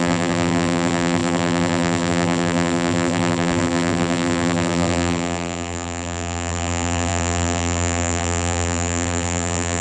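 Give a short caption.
2018 Detroit Diesel DD13 inline-six truck diesel engine running steadily on a test stand, a used engine in good running order.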